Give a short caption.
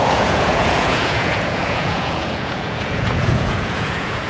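Motorway traffic noise from the A8 Autobahn: a steady rush of tyres and engines that swells and fades as vehicles pass.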